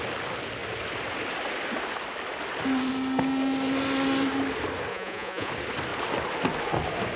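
A ship's horn sounds one long, steady blast about two and a half seconds in, lasting nearly two seconds, over a continuous hiss of sea and wind. Near the end come several sharp clicks.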